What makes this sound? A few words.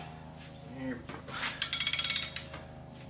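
ratchet wrench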